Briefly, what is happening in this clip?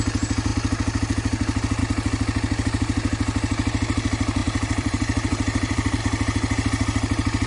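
Honda NX250 Dominator's single-cylinder four-stroke engine running steadily at low revs, with an even, rapid thumping pulse and no revving.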